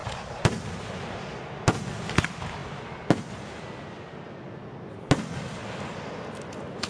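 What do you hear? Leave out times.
Fireworks aerial shells bursting in the sky: about ten sharp bangs at uneven intervals.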